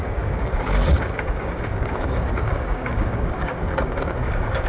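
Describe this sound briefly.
Steady low rumble and noise of a moving vehicle on a ride, broken by a few short sharp clicks or knocks.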